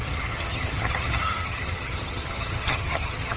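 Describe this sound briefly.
Mountain bike rolling down a rough dirt singletrack, heard through an action camera: a steady low rumble of wind and ride vibration on the microphone, with a few faint knocks from the bike over the trail.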